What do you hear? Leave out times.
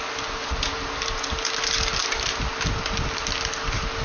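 Crinkling and rustling of a metallized anti-static bag handled and opened by hand, in irregular crackles. A faint steady hum runs underneath.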